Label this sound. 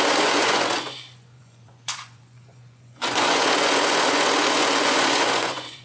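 serger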